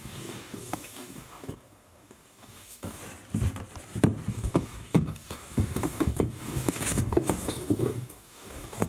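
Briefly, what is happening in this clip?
Cardboard box being shoved along a wooden floor in fits and starts: scraping and bumping in several bouts with short pauses between them.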